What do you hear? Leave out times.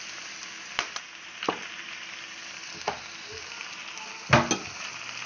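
Diced potatoes, onions, green peppers and sausage sizzling steadily in a cast-iron skillet.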